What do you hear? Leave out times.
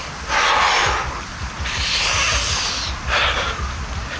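A man's heavy, forceful breathing from the exertion of a pull-up workout: about five loud breaths.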